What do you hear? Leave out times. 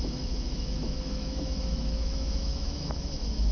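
Inside a moving LiAZ 5292.22 city bus: a steady low rumble from the engine and running gear.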